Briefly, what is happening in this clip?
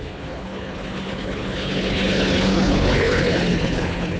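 A motor vehicle passing by.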